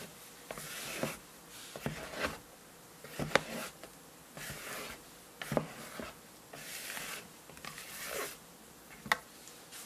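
A wire whisk, then a silicone spatula, working thick chocolate cake batter and meringue in a glass bowl: wet swishes and scrapes against the glass, with several sharp taps. This is meringue being folded into the batter.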